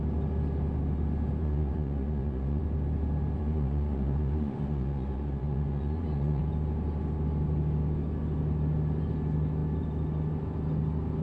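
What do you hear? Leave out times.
Cummins ISM diesel engine of a New Flyer D60LFR articulated bus running steadily under way, heard from inside the bus.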